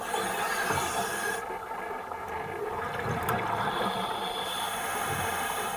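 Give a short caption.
Scuba diver breathing through a regulator underwater.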